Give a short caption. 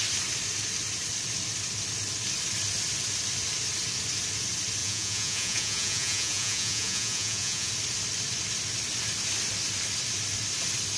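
Marinated pork collar slices frying in oil in a frying pan, a steady sizzle.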